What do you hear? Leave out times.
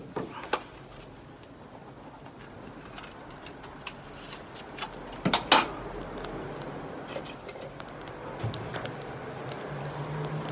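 Split kindling catching fire in a steel fire pit: crackling and snapping.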